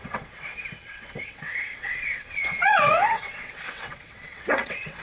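Eight-week-old springer spaniel puppies whining and yipping as they play-fight, with one loud wavering yelp about three seconds in.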